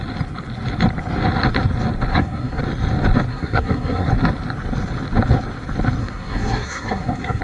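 Water sloshing and lapping around a small boat on the sea, with wind rumbling on the microphone and irregular light knocks and splashes throughout.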